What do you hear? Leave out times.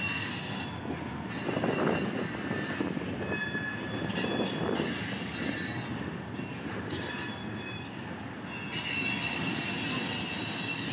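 Freight cars of a long steel train rolling past, a steady rumble of wheels on rail. High wheel-flange squeals come and go throughout as the cars take the curve of the wye.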